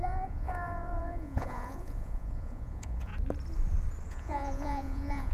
Caterina sing on a swing
TE, ABR, Italia, 15 May 2010